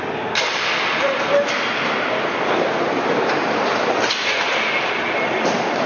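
Hockey game play echoing in a large hall: a steady hiss of skates on the rink surface, broken by about four sharp cracks of sticks and puck, with players' voices calling out.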